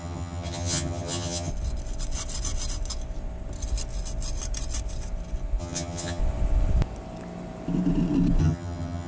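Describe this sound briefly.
A metal hand-tool blade scraping and cutting back and forth through the dried clay of an earthen oven dome. It comes in quick rasping strokes.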